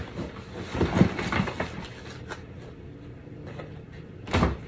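Soft rustling of baby clothes and a fabric storage bag being rummaged through and handled, with one short, louder rustle a little over four seconds in.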